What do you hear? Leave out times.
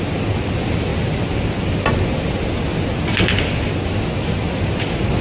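Snooker shot.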